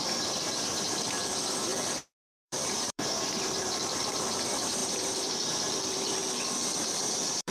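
A steady, high-pitched insect chorus with a fast pulsing rhythm, broken by two brief dropouts to silence about two and a half seconds in.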